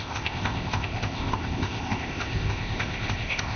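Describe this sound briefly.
A carriage horse's hooves clip-clopping steadily on a wet paved street as it pulls a horse-drawn carriage.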